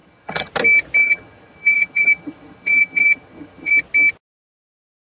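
Two sharp clicks as the ignition is switched on, then the Mitsubishi Colt's dashboard warning chime beeping in pairs: four double beeps about a second apart, before the sound cuts off.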